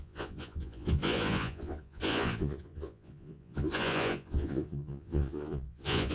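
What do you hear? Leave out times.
Packing tape being pulled off the roll onto a cardboard box in about a dozen short, noisy strips one after another, with the cardboard being handled between pulls.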